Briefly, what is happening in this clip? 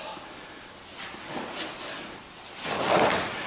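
Movement sounds of a karate kata performed barefoot.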